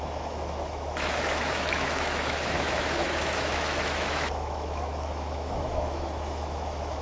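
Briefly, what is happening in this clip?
Floodwater running, a steady rushing with a low hum beneath.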